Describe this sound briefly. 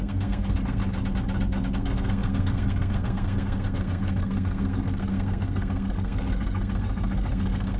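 Excavator-mounted hydraulic rock breaker hammering rock in rapid continuous blows over the excavator's steady diesel engine hum, heard from inside the cab.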